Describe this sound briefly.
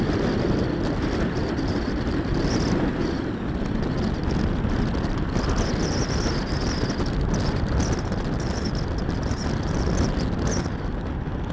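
Steady wind and road noise from a moving car, picked up by a camera mounted on the outside of the car.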